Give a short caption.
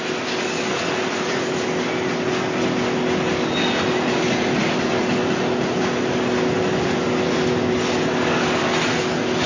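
Double-stack intermodal container well cars of a freight train rolling past: a steady rumble and clatter of steel wheels on rail.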